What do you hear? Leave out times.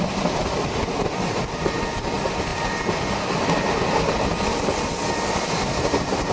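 Steady, loud rumbling and rattling mechanical noise.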